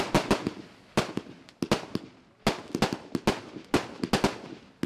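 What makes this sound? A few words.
firework cake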